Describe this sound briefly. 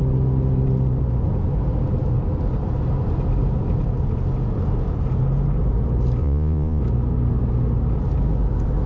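Car driving, heard from inside the cabin.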